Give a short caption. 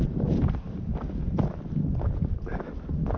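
Hiker's footsteps on a dirt trail covered in dry leaves, crunching at a steady walking pace, with low wind rumble on the microphone underneath.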